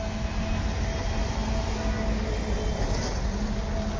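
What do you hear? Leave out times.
Twin-engine jet airliner on landing approach passing overhead.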